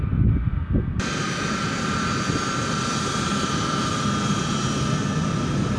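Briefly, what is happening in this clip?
C-17 Globemaster III's four turbofan engines: a loud, steady roar as it lands and rolls out on a dirt strip.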